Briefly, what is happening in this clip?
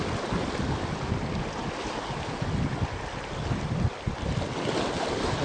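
Sea waves surging and washing over shoreline rocks, with wind buffeting the microphone in an uneven low rumble.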